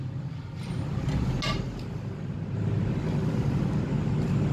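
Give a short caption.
A golok slaughter machete's steel blade chopping down onto steel nails on a block, in a blade-strength test, with sharp metallic strikes and clinks.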